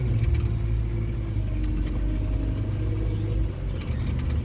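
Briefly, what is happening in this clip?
Construction machine's engine running steadily, heard from inside its cab, with a whine that slides up and down in pitch as the machine works and a few sharp clicks.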